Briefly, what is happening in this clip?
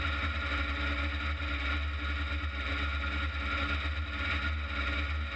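Kart cross engine running loud and steady, heard up close from the car's own onboard camera.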